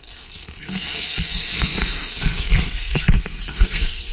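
Irregular knocks and bumps of movement and handling aboard a small fishing boat, the loudest a little past three seconds in, over a steady hiss that starts about a second in.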